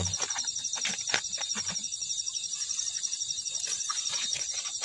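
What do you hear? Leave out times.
Night insects chirring steadily in a fast, even pulse.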